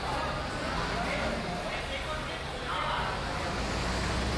mercado de ceuta, binaural recording listen with headphones!
mercado de ceuta, market in ceuta, centro, cente, binaural recording, comercio, carniceria, cafe, patio, paseo
Ceuta, Spain, 15 July, 15:33